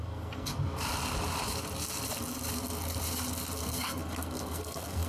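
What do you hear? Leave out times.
Packaging being handled and unwrapped.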